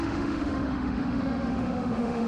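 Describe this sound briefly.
Legends car's Yamaha four-cylinder motorcycle engine at racing speed, heard from inside the cockpit.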